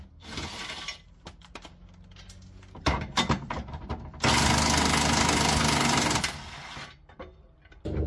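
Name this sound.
impact wrench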